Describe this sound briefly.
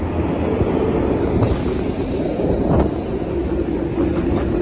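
Side-loading garbage truck running close by, its engine note rising and falling several times.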